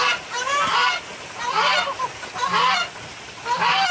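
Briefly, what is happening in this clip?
Geese honking.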